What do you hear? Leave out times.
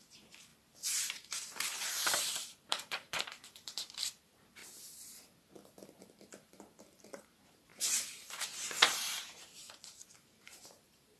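Glossy magazine pages being turned by hand.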